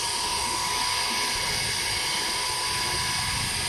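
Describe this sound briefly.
Fountain pump running: a steady high mechanical whine with several tones, over a low uneven rumble of the water jet and wind on the microphone.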